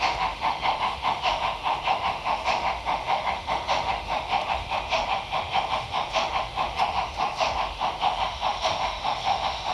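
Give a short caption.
Sound decoder of a Trix Br 44 HO-scale model steam locomotive playing a steady, rhythmic three-cylinder chuff as the engine hauls a freight train, with model freight wagons rolling on the track.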